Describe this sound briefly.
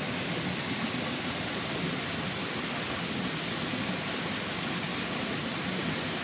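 Mountain headwater stream rushing over rocks: a steady, unbroken noise of flowing water.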